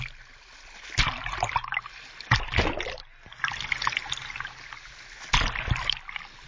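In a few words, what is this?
waves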